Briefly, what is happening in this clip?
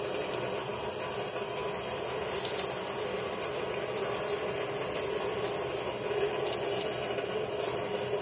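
Kitchen faucet running steadily into a stainless steel sink.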